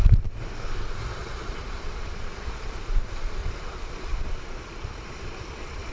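Whitewater rapids rushing steadily over rocks, with low buffeting on the microphone, strongest just after the start.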